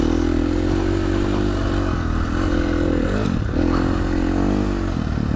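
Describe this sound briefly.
KTM 350 SX-F dirt bike's single-cylinder four-stroke engine running under riding load, its pitch rising and falling with the throttle, over wind noise, with a few short knocks.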